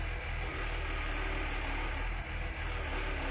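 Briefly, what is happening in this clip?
Diesel engine of a truck-mounted knuckle-boom crane truck idling steadily, with an even low pulsing throb.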